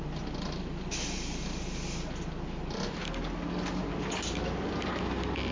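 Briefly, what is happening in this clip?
Volvo Olympian double-decker bus's diesel engine idling.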